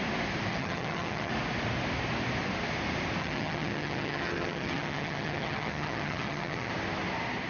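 Steady, echoing wash of noise in an indoor swimming-pool hall, from swimmers splashing through the water during a relay.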